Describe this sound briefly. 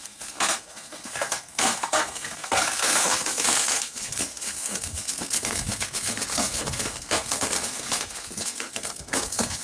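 Cardboard shipping box being torn open by hand.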